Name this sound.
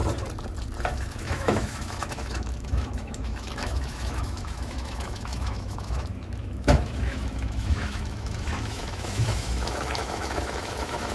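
sizzling sauce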